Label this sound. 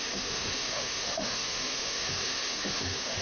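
frying pan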